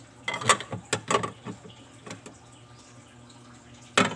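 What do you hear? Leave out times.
Metal pots and utensils clinking and knocking: irregular sharp clinks, some in quick clusters.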